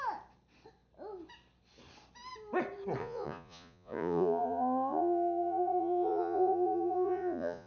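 Samoyed dog "singing": a few short whines and yips, then from about four seconds in one long howl that rises, holds a steady pitch for about three seconds and drops away at the end.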